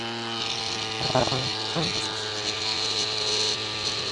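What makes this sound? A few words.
electric pump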